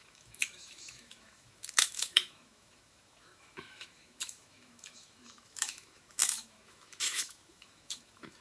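Snow crab leg shells being cracked and snapped apart: an irregular series of sharp cracks and clicks, the loudest pair about two seconds in, with a longer crackle near the end.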